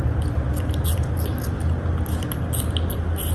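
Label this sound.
monkey chewing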